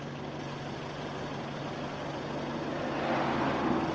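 Opel Kadett C car engine running steadily at idle, its note growing louder about three seconds in.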